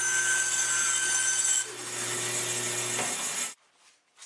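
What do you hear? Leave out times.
Light knocks and clicks of wood pieces being handled.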